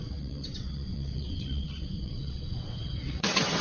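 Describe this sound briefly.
Insects trilling as thin, steady high tones over a low rumble.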